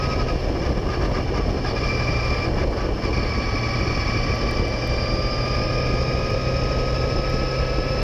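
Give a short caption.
Onboard sound of a 1976 Beagle Mk4 clubmans racing car's engine running at fairly steady revs, its pitch drifting slowly up and down.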